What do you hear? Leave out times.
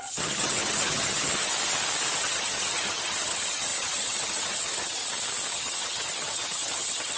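Aluminium inner-lid pressure cooker whistling.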